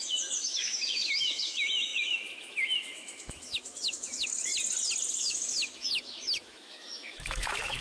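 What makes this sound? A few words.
water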